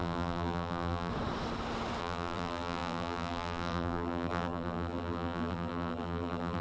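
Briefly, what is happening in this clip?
SkyHunter RC plane's electric pusher motor and propeller running at a steady cruise, a constant hum over loud wind rush across the onboard camera.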